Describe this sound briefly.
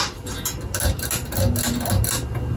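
AirCool ceiling fan's pull-chain switch clicked to low speed.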